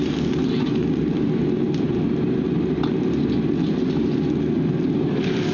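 Commercial gas wok burner running at full flame under a wok of boiling water, a steady low rumble, with the water bubbling and a ladle stirring. A brighter hiss rises near the end.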